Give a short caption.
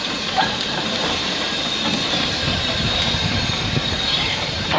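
Small narrow-gauge steam locomotive working.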